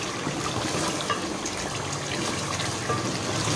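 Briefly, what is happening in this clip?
Beef and tomato stew bubbling in an aluminium pot while a wooden spoon stirs it, with a few light clicks of the spoon against the pot.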